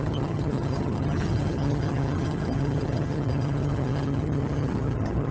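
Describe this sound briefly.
Car engine and tyre noise heard from inside the cabin while driving.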